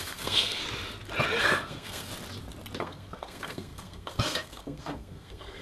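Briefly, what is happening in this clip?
A person crying: shaky sobbing breaths and sniffles in short surges.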